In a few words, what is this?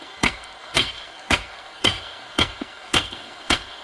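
hammer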